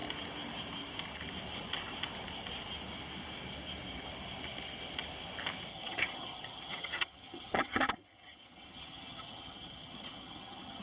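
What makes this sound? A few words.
insects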